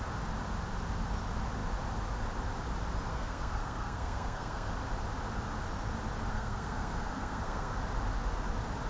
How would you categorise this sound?
Soundscapes > Nature